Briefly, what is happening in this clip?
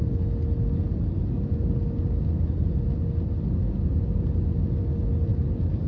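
Jet airliner cabin noise during the landing approach: a steady low roar of engines and airflow.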